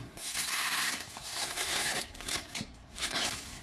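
Rustling and crinkling of the soft protective wrap on a new iMac as it is handled: one longer rustle about half a second in, then several short, crisp rustles.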